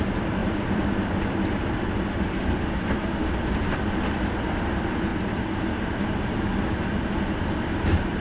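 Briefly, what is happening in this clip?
Coach bus heard from inside the cab while driving: steady engine and road rumble with a low hum, and a few brief rattles and knocks from the bodywork.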